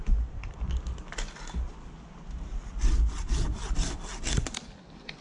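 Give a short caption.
Curved hand pruning saw cutting through a eucalyptus branch: a few strokes.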